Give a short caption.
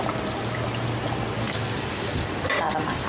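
Chicken curry simmering in a pan on the stove while it is stirred, with a few sharp clicks of the utensil against the pan.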